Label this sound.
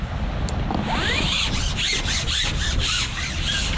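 fishing pole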